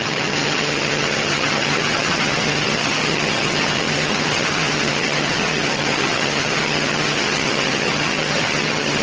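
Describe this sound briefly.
Loud, steady industrial background noise.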